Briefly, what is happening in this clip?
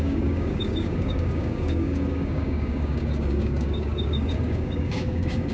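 Komatsu D65 crawler dozer's diesel engine running steadily at working speed, heard from inside the cab as a heavy low drone.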